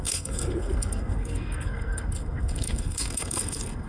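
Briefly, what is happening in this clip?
Costume jewellery jangling and clinking as pieces are picked up and sorted: scattered light metallic chinks and clicks.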